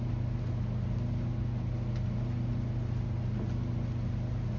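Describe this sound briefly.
Steady low hum of room tone.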